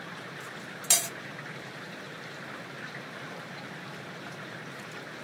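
Steady rush of running water in the wet woods, with one sharp metallic clink about a second in that rings briefly.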